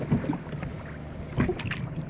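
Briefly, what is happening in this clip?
Water slapping against a small boat's hull, with a low steady hum and several sharp knocks and clatter of gear on the boat as a fish is played and the landing net is brought over the side.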